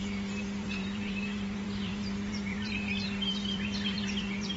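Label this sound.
bird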